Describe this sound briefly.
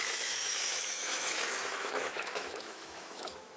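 HPI Sprint 2 RC drift car with a brushless motor passing at speed on asphalt: a high electric-motor whine with tyre hiss.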